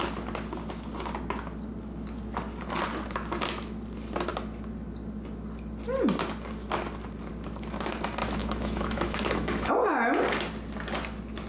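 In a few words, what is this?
snack bag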